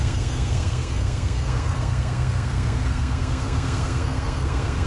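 Lorry engine running while driving, a steady low rumble with road noise from the wet road, heard from inside the cab.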